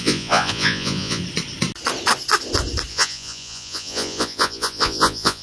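A Pionus parrot wheezing: a rapid run of short, breathy huff-puffing pulses, about four a second, growing louder about one and a half seconds in. This wheeze is a normal Pionus trait, made when the bird is very happy or nervous, and not a sign of respiratory illness.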